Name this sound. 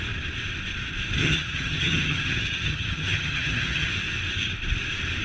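bicycle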